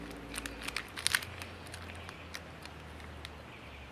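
Soft scattered rustles and small clicks of hands working lettuce seedlings out of a plastic cell pack and pressing them into dry soil, busiest in the first second and a half, over a faint low hum.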